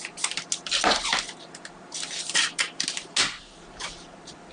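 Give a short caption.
Glossy Mosaic football trading cards being slid and flicked through by hand, a run of light clicks and swishes of card against card.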